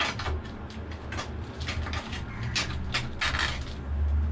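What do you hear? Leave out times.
Irregular metal scraping strokes and light clinks: a steel rule scraping thick caked oil paste off the rear of a Kubota V2003 engine's housing.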